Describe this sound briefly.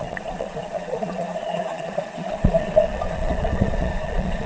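Scuba diver breathing through a regulator underwater.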